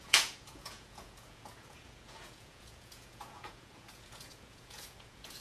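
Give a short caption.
Steel tape measure being pulled out and handled against a car fender: scattered clicks and rattles.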